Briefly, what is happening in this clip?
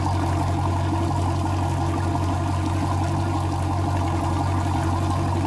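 Rebuilt sterndrive boat engine idling steadily on a garden-hose flushing attachment, running smoothly and sounding good. Fresh water pours and splashes from the outdrive and propeller onto the pavement.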